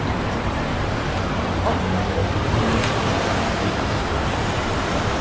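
City street traffic ambience: a steady low rumble of cars and engines on a wide road, with faint voices of passers-by mixed in.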